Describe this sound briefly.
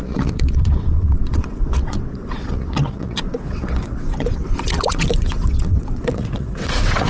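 Handling noises on a fishing kayak: scattered knocks and clicks on the hull and gear.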